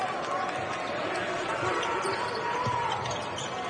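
Basketball dribbled on a hardwood court, heard over the background noise of the arena.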